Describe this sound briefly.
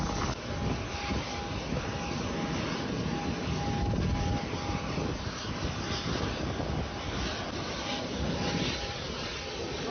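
Jet airliner noise on an airport apron.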